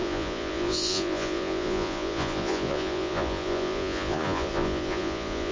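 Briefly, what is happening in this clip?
A large 3D-printed plastic suit piece being handled and set down: a few sharp knocks of plastic.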